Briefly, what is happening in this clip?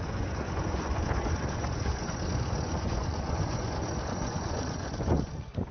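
A boat engine running steadily with a low rumble.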